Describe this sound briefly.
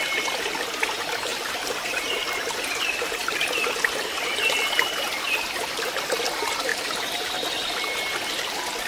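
Steady sound of trickling, running water like a stream, with a few short high notes now and then.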